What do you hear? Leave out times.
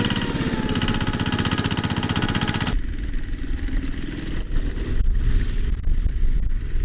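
Single-cylinder diesel engine of a two-wheel walking tractor running under load as it hauls a trailer of rice sacks.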